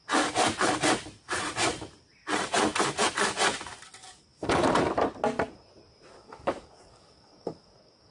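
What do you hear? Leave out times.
A saw cutting through bamboo in runs of quick back-and-forth strokes, with short pauses between the runs.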